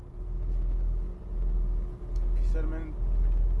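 Tour boat's engine running with a steady low rumble and a constant hum, heard from inside the cabin.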